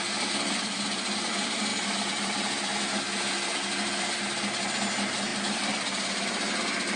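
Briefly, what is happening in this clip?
Electric vegetable slicing machine running steadily, its motor and blades cutting watermelon rinds fed into the hopper into thin slices.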